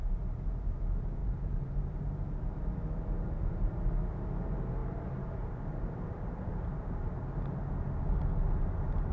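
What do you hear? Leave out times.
Cabin noise inside a 2014 Jeep Grand Cherokee accelerating on the road: a steady low engine and tyre rumble, with faint rising engine tones as it picks up speed.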